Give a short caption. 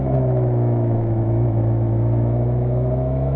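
Benelli TRK 502's parallel-twin engine and exhaust under way, recorded from the bike.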